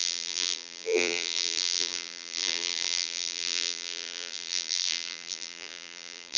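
Hand tools working on grade 8 bolts as the disc brake bracket is fitted and torqued: scattered metal clicks and clinks at irregular intervals, with a short falling squeak about a second in and a sharp click near the end.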